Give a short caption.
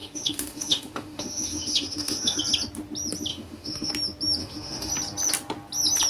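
Baby chicks peeping.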